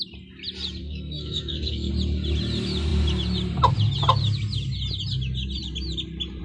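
A brood of Australorp chicks peeping steadily in quick, high, falling notes. About four seconds in, the black Aseel hen brooding them gives two short clucks.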